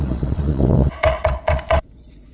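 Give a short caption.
Chef's knife chopping garlic on an end-grain wooden cutting board, in quick runs of sharp strokes, between stretches of a steady low hum.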